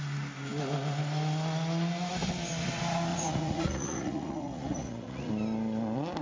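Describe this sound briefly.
Rally car engines revving hard as the cars pass at speed, in three short clips cut one after another; the pitch climbs and drops with each gear change. The sound stops abruptly at each cut.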